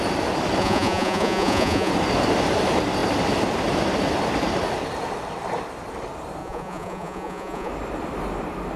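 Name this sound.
passenger train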